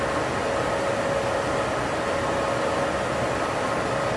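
Steady in-flight cabin noise inside a B-52H Stratofortress: the rush of its Pratt & Whitney TF33 turbofan engines and the airflow, with a faint steady whine.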